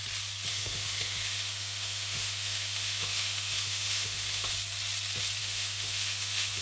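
Quinoa, mushrooms and cherry tomatoes sizzling in a non-stick frying pan while a silicone spatula stirs them, with soft scrapes of the spatula against the pan. A steady low hum runs underneath.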